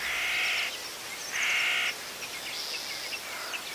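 A crow cawing twice in the first two seconds, two long harsh calls, over a background of small birds chirping.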